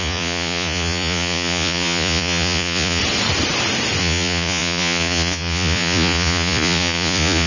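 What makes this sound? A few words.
wind in leaves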